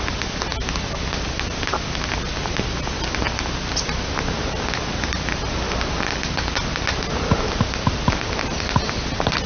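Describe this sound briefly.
Small wood campfire crackling.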